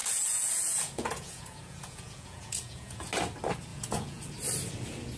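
Cordless drill driver spinning briefly as it backs out a screw from a power supply's sheet-metal case, followed by a few sharp clicks and knocks as the metal cover is handled and lifted off.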